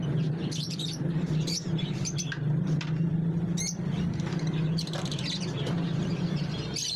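A flock of caged lovebirds chirping and squeaking in many short, sharp, irregular calls over a steady low hum.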